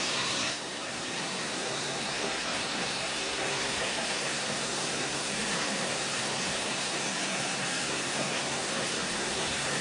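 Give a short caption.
Steady machine noise from a running centerless grinding cell: an even, loud hiss with a faint low hum.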